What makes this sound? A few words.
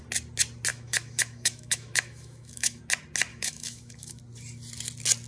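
sandpaper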